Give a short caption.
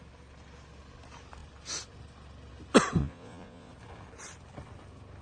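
Low rumble of an off-road vehicle's engine running in the background, with scattered small knocks.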